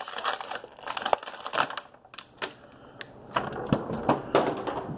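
Stiff clear plastic blister being pried and peeled off an action figure's cardboard backing card: a run of sharp crackles and clicks in uneven clusters, with short pauses between.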